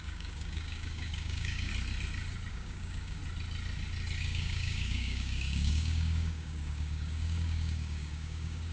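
Engine of a 4x4 loaded with oil palm fruit bunches running under load in rough grass, a steady low drone that swells about five and a half seconds in and eases a second later.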